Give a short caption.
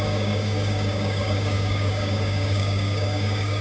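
Onboard sound of a motorcycle riding at steady cruising speed: a steady low engine drone with wind on the microphone.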